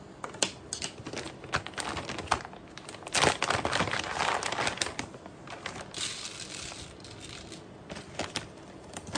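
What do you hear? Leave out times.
Plastic and paper bags of hamster bedding crinkling as they are handled, with many irregular clicks as loose white substrate pellets are tipped into a clear acrylic tank.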